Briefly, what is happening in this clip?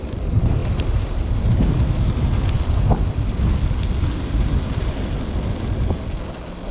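Mountain bike rolling over a loose, rocky gravel track: tyres crunching on stones and the bike rattling, with a rumble of wind and vibration on the chest-mounted camera.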